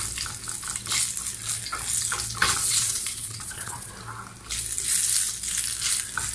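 Whole dried red chillies sizzling in hot oil in a small non-stick frying pan, stirred with a plastic slotted spatula: a steady hiss with scattered pops. This is a tadka, the chillies being fried until their rawness is gone. The sizzle dies down briefly a little after three and a half seconds in, then rises again.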